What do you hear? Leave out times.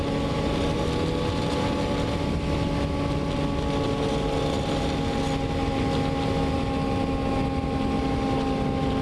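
Motorcycle engine running at a steady cruising speed, holding an even note, with wind rushing over the microphone.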